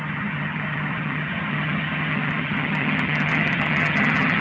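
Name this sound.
jet aircraft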